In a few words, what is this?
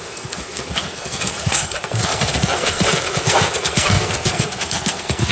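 horse hooves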